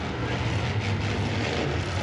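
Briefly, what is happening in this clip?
V8 demolition derby cars running and revving, loud and continuous.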